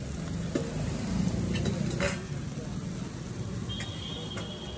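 A steel spatula scraping and mashing paneer and spinach filling across a hot flat griddle, with the dosa sizzling underneath. There are a few sharper scrapes of metal on the griddle.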